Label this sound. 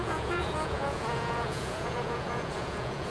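trumpet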